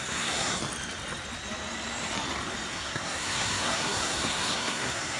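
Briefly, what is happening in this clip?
A pack of 1/10 scale 2WD electric RC buggies, on Tamiya Sport Tuned brushed motors, racing on a dirt track: high motor whines over the hiss of tyres on dirt, growing louder as the cars approach.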